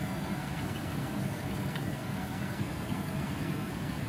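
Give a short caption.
Shredded taro balls deep-frying in hot grapeseed oil in a wok: a steady sizzle with a few small pops, over a constant mechanical hum.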